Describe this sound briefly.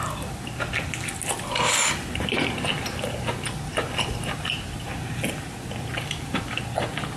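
Close-miked chewing and biting of a buttery seafood boil, with wet mouth sounds and scattered light clicks.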